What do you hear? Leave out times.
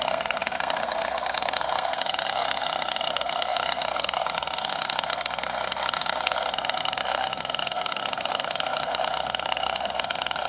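Zenoah G290RC two-stroke engine on a Goped, fitted with a DDM Racing Dominator expansion pipe, idling steadily at about 4,000 RPM. It is warming up after a cold start.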